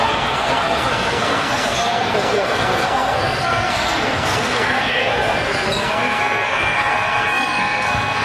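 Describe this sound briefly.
Live gym sound at a basketball game: many overlapping voices from players and spectators echoing in a large hall, with a basketball bouncing on the hardwood floor. Several short high squeaks come through at intervals.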